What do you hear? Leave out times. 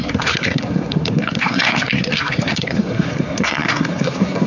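Shallow water sloshing and splashing in short bursts as hands scoop through it, over a steady, fast throbbing that runs underneath throughout.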